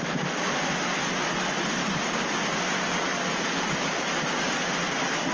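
Steady rushing noise of water circulating through large aquarium tanks, with the flow turned up, an even hiss with no separate events.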